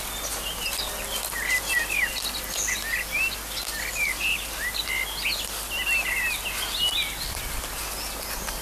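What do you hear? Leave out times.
A lamb grazing close by, tearing and chewing grass in a run of sharp, irregular clicks, over steady chirping of small birds.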